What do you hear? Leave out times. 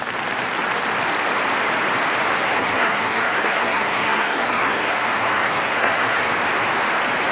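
Concert-hall audience applauding as the soloist walks on stage.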